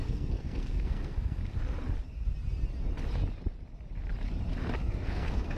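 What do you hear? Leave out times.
Wind buffeting the bike-mounted camera's microphone, mixed with tyres rolling and rattling over a dirt trail during a fast mountain-bike descent, loud and mostly low-pitched throughout.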